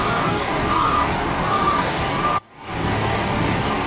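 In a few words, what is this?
truck engine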